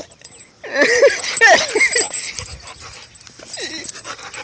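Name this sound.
dog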